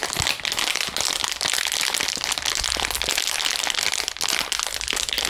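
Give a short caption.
Thick plastic from a pasta bag crumpled and kneaded between the hands, a dense, unbroken run of fine crackles, made as a foley imitation of a crackling fire.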